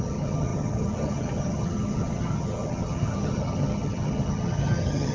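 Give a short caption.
Cabin noise of a CRJ700 regional jet, its rear-mounted GE CF34 turbofan engines running steadily.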